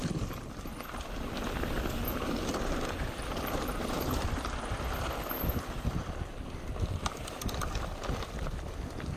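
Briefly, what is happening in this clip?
Mountain bike running fast down a rough dirt trail: a steady rush of wind on the bike-mounted camera's microphone over tyre noise, with frequent small rattles and knocks from the bike over the bumpy ground.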